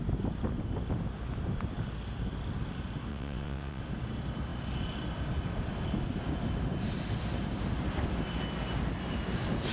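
A consist of several CSX diesel locomotives passing, with a steady heavy rumble of engines and wheels on the rails and a faint high whine above it. Two short bursts of hiss come about six and a half and nine and a half seconds in, as the first intermodal cars begin to follow.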